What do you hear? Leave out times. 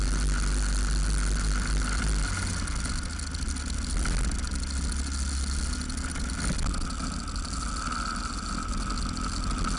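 Go-kart engine running at speed, heard loud and close from a camera mounted on the kart, with small swells in level as the driver goes through the corners and along the straights.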